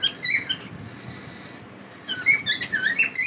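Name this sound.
cockatiel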